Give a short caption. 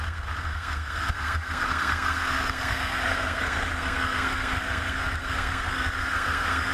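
Motorcycle engine running at a steady road speed, holding an even pitch, with heavy wind rumble on the on-board camera's microphone.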